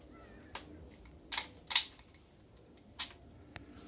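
A handful of short, sharp mechanical clicks and clacks at uneven intervals, the loudest about two seconds in: handling noise from gear at the shooting bench, not a shot.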